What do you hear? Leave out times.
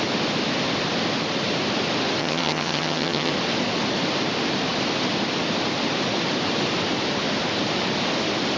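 Whitewater rapids rushing steadily, a creek running high (about 1820 cfs).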